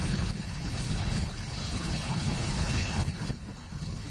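Freight train of coal gondolas rolling past: a steady low rumble of wheels on the rails.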